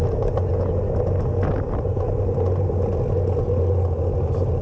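Steady low rumble of a bicycle being ridden over paving slabs, picked up through a handlebar-mounted camera.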